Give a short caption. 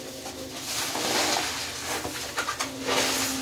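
Soapy sponges being squeezed and kneaded in a bowl of thick cleaner foam. The lather squelches and crackles in swells as the hands press, with scattered small sharp pops.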